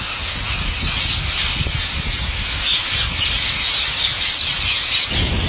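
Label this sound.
parakeet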